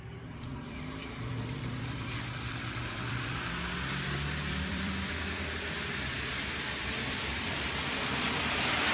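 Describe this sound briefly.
A car passing on a rain-wet road.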